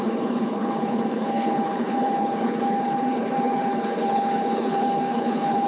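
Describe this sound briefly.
Steady rumbling noise like a moving vehicle's road noise.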